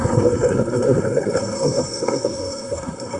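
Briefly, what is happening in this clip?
A scuba diver breathing underwater through a regulator: a short hiss on each inhale.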